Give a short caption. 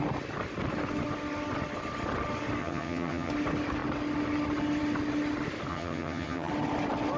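Running noise of an EMU local train at speed, heard from its open doorway: wheels on the rails and rushing wind, with a steady hum that fades out for a while and returns. Passengers' voices call out at times over it.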